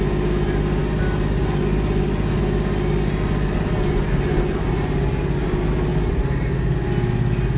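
Kioti 5310 compact tractor's diesel engine running steadily under way as the tractor drives along.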